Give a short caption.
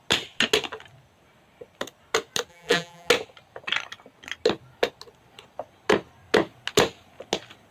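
Machete chopping repeatedly at a husked coconut's hard shell on a wooden block.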